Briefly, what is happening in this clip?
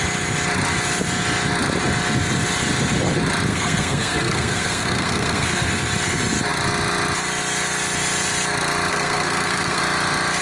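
Pressure washer's small gas engine running steadily, with the hiss of the high-pressure water spray hitting the truck.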